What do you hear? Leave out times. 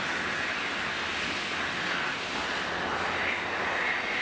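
Freightliner Class 66 diesel locomotive's two-stroke engine running as it hauls a container freight train slowly through the station, with a steady low hum from the engine and the rumble of the wagons growing as it comes closer.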